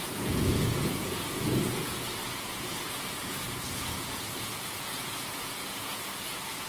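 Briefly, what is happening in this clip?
Steady rain falling.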